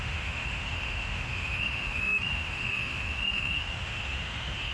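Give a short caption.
Freight train passing at a distance.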